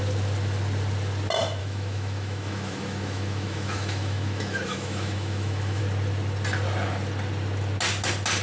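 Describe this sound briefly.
A metal ladle stirring thick pav bhaji in a pan.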